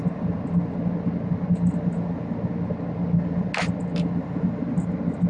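A few light clicks and taps, with one sharper click about two-thirds of the way in and a smaller one just after, over a low steady hum.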